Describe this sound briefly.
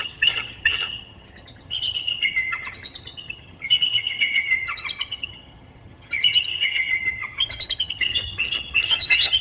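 A pair of bald eagles calling: a string of high, falling chittering calls.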